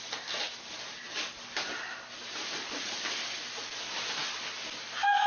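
Plastic wrapping rustling and crinkling as it is handled and pulled off a boxed cutting machine. Near the end comes a short, high-pitched voice sound.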